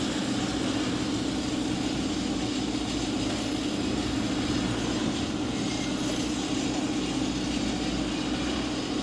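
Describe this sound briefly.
A steady background hum under an even hiss, unchanging throughout, with no clear action sound.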